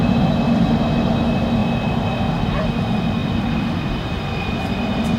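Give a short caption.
Dornier 328JET's twin Pratt & Whitney Canada PW306B turbofans running at low taxi power as the jet turns on the runway: a steady high whine of several tones over a low rumble.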